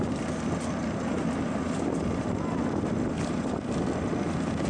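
A motor running steadily, with scattered light knocks and clatter over it.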